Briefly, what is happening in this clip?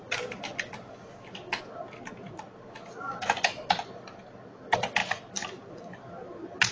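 Computer keyboard being typed on in short bursts of quick keystrokes, about seven bursts separated by brief pauses.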